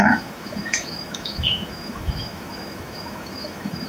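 A woman's voice finishing a word, then a pause of near quiet: faint room tone with a few soft clicks and a faint, broken high-pitched tone.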